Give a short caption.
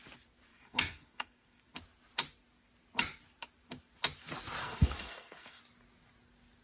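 Gloved hands handling plastic dash trim and wiring under a car's dashboard: irregular small clicks and taps, with a few short spells of rustling.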